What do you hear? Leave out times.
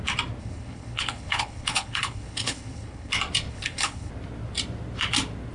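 Computer keyboard keystrokes, irregular and sometimes in quick runs of two or three, as Blender shortcuts are typed to duplicate, move and scale objects. A faint low hum sits underneath.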